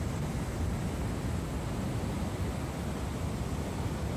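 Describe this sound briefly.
Large waterfall rushing steadily, a dense wash of water noise, with wind buffeting the microphone.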